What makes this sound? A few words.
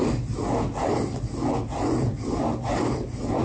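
pencil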